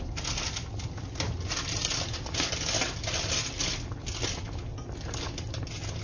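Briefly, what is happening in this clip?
Chicken stew bubbling at a boil in a stainless steel pot, a steady crackle of many small pops, with a silicone spatula stirring through the chicken pieces.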